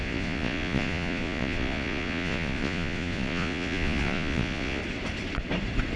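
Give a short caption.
Passenger train running along the track, heard from an open carriage doorway: a steady rumble of wheels on rails.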